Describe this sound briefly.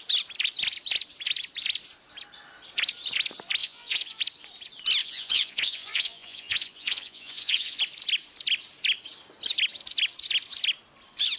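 Bar-winged prinias (ciblek) chattering in a rapid, agitated run of high chirps, almost without pause: the excited 'ribut' call used to lure wild ciblek.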